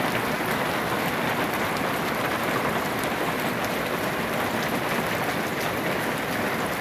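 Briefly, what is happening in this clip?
Graupel (soft hail) falling in a steady shower: a dense, even hiss of pellets pattering down, with scattered sharp ticks of single pellets striking.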